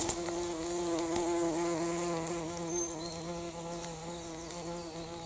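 A flying insect buzzing: a steady low hum that wavers slightly in pitch.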